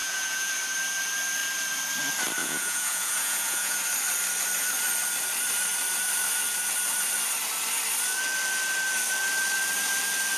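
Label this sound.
toy airplane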